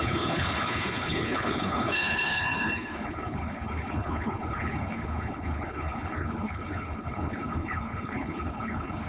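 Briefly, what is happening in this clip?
Hitachi diesel-electric locomotive running light with no cars.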